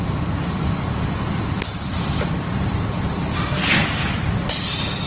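Textile stenter machinery running with a steady low drone. A sharp click comes about two seconds in, and two short hissing bursts follow near the end.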